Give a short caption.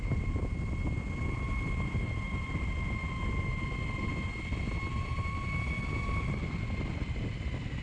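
Belt-drive motors of an Onsra Black Carve electric skateboard whining at speed.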